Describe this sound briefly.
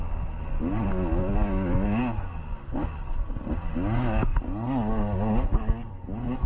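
KTM 150 two-stroke dirt bike engine revving up and down over and over as it is ridden, its pitch rising and falling with each throttle change.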